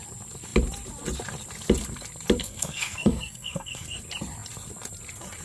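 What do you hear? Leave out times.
Five dull, irregularly spaced thumps as goats jostle against the handheld phone.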